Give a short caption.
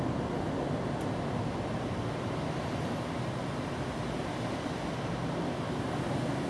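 Steady rumbling background noise with no single clear source.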